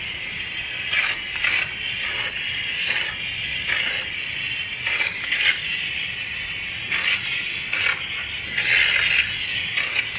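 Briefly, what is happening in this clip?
Paint spray gun hissing as it sprays paint.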